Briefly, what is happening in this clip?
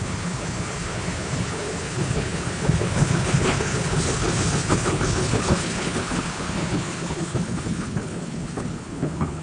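LB&SCR A1 Terrier tank engine approaching and passing with its cylinder drain cocks open.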